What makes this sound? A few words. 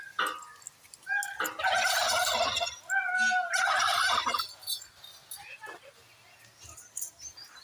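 bird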